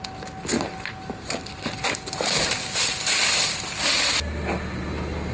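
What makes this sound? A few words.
twigs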